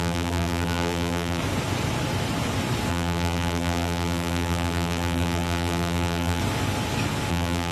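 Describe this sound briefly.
Steady loud rushing noise of aircraft ground operations, from the parked airliner and its cargo loader, with a low hum underneath and a faint steady whine through most of it.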